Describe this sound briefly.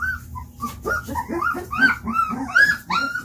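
Young puppies whining and yipping.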